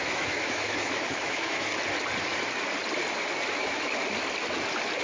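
Shallow river rapids rushing over rocks in a steady, unbroken wash of water noise.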